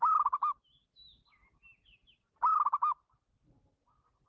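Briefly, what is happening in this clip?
Zebra dove (perkutut) cooing.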